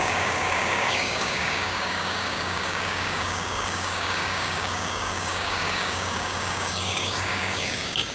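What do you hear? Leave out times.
Small handheld gas torch hissing steadily while its blue flame heats a brass igniter part for soldering, with a few faint clicks.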